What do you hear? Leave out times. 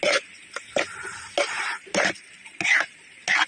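Metal spoon scraping and knocking against a metal pan while stirring a thick tuna and cream cheese filling.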